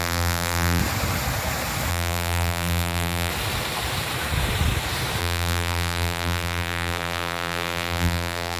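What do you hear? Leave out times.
Waterfall: a steady, loud rush of falling water.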